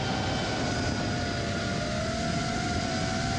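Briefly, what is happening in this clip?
FPV quadcopter's motors whining in flight, their pitch drifting gently up and down with the throttle, over a steady low rush of wind.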